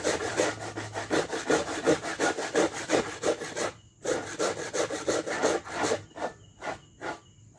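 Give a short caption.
Coconut being grated by hand on a grater stood in a steel pot: fast, steady rasping strokes. The scraping stops briefly a few times.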